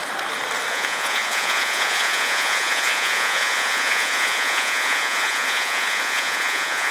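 Large hall audience applauding, a steady dense clapping.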